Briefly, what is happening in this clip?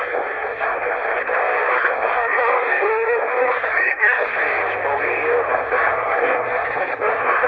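Cobra 148 GTL CB radio's speaker receiving distant stations: thin, narrow-band radio voices that run on unbroken and too garbled to make out.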